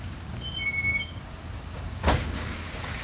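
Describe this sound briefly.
Automatic rollover car wash running: water spray hissing onto a car and large rotating brushes sweeping it, with the gantry's motors humming underneath.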